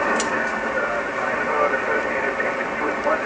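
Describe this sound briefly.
An amateur radio receiver playing the Space Station downlink: a steady, thin hiss, cut off at top and bottom like telephone audio, with a weak voice faintly heard in the noise as the astronaut replies.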